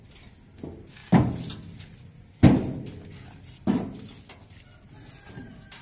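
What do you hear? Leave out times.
Hydraulically pressed stone building blocks being handled and set down one after another: a series of hard knocks at irregular intervals as block strikes block, four loud ones with softer knocks between.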